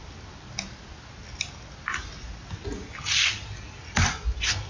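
Computer mouse and keyboard clicks: a handful of separate clicks and key taps, the loudest a sharp click about three and a half seconds in, with a brief hiss just before it.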